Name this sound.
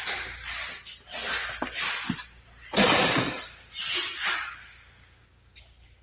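footsteps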